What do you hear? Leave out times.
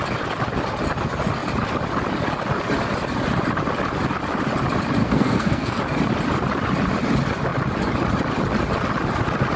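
Passenger train running at speed, heard from an open carriage doorway: a steady, loud rumble and rattle of the wheels on the rails, mixed with rushing air.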